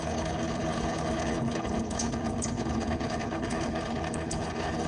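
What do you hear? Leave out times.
Thin streams of water from drain tubes trickling steadily into a stainless steel sink over a steady low hum, with a few sharp ticks.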